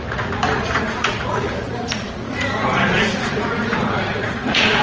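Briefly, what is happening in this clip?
Table tennis balls clicking off paddles and tables, irregular strikes from rallies at several tables at once, over a steady low hum.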